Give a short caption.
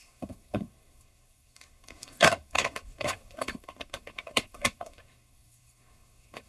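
Hands handling a clear acrylic stamp block and a plastic ink pad on a craft desk.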